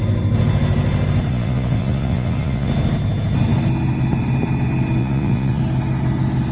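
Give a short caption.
Countertop blender motor running at full speed, whirling raisins and white fruit chunks into a smoothie.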